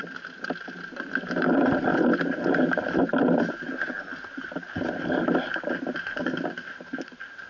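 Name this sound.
paintball marker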